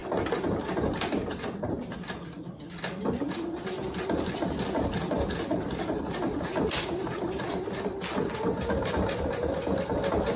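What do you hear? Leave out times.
Electric sewing machine stitching through the folded cotton fabric end of a dog collar, needle running in a fast, even rhythm.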